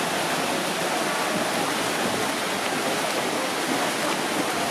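Steady, even rushing water noise of swimmers splashing through a pool race.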